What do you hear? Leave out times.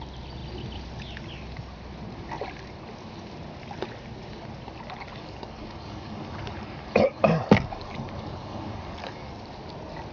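Canoe paddles dipping and pulling through river water in irregular swishes and splashes, over a steady background hiss.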